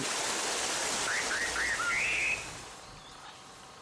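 Mountain stream rushing over rocks, with a bird calling over it: four short chirps, then a longer wavering note. About two and a half seconds in, the water sound drops away to a faint hiss.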